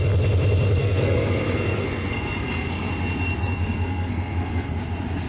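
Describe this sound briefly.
Pakistan Railways HGMU-30R diesel-electric locomotive passing close while pushing the departing train.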